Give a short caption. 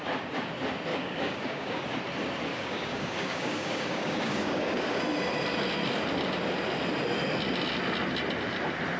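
Rake of passenger coaches of a steam-hauled excursion train rolling past.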